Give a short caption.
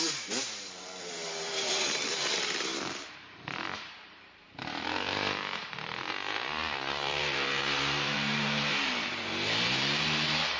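2003 Kawasaki KX250 two-stroke dirt bike engine, fitted with an FMF Gnarly pipe and Pro Circuit 304 shorty silencer, revving hard under load. The pitch climbs and drops back again and again with throttle and gear changes.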